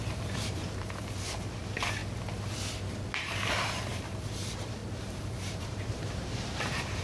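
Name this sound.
spatula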